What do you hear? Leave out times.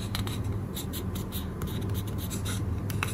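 Fingers rubbing and pressing on the plastic housing and LED circuit board of an opened LED bulb: faint scattered scratches and small clicks over a low steady hum.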